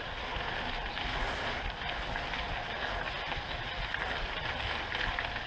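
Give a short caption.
Mountain unicycle's tyre rolling down a gravel path strewn with leaves.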